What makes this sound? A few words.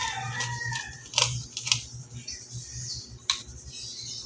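rooster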